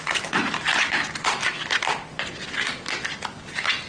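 The wrapper of a Minicco Hazelnut Cream chocolate cornet being peeled off by hand, crinkling in quick, irregular crackles that thin out for a moment past the middle.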